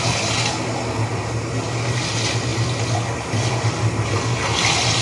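Bathtub spout running steadily, water pouring into the tub and over hair held under it to wet it, with a steady low hum beneath.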